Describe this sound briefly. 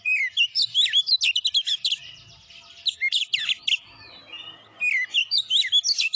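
Oriental magpie-robin singing in full voice.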